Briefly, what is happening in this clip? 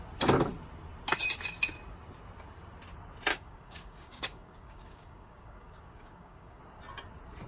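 Metal clanks and knocks as a socket extension and a Honda Civic front strut assembly are worked loose from the steering knuckle.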